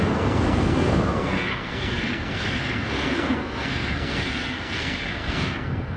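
FlixTrain electric-hauled passenger train running through the station without stopping: a loud rush of wheels on rail, with a rhythmic clatter about twice a second as the coaches go by. The clatter ends shortly before the end as the last coach passes.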